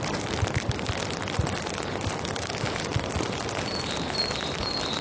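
Rain falling on a wet street: an even hiss with many close, scattered drop ticks. About four seconds in, a short high note starts repeating about twice a second.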